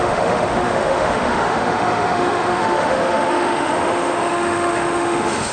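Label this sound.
diesel locomotive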